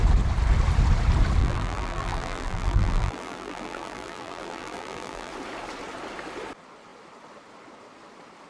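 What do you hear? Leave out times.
Stream running over rocks, a steady rush of water.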